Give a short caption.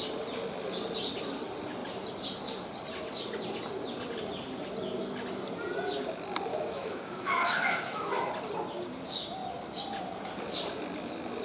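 Several birds calling: a busy run of low wavering or cooing notes with short high chirps scattered throughout, over a steady high-pitched hum.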